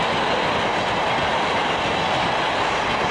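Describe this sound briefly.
Dutch level-crossing warning bell ringing steadily while an NS Intercity passenger train passes.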